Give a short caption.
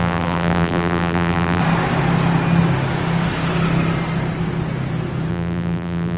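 City road traffic: motor vehicle engines running and passing close by, with a steady low engine hum under tyre and road noise.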